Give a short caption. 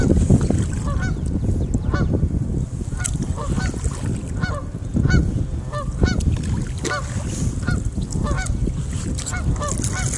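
Many short honk-like animal calls repeating all through, over a steady low rumble of wind on the microphone.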